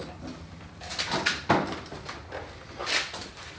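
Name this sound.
lawn mower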